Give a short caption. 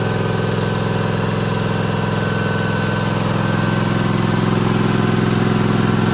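John Deere LX277 lawn tractor's 17 hp Kawasaki V-twin engine running steadily as it warms up after a cold start.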